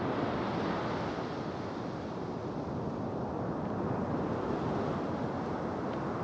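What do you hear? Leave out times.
Rough sea surf.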